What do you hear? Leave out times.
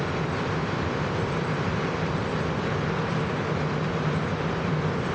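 Steady running noise inside a moving rubber-tyred Montreal Metro car: an even low drone with a hum, unchanging throughout.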